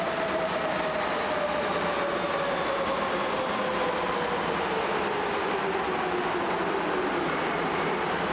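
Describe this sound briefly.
Berlin U-Bahn train arriving at a station.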